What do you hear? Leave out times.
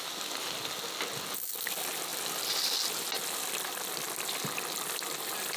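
Rice sizzling in a frying pan as hot stock is ladled over it, with scattered sharp clicks and taps from the ladle and pan.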